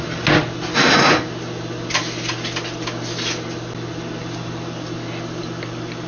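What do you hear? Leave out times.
Kitchen tap running onto a bamboo cutting board being rinsed in a stainless steel sink.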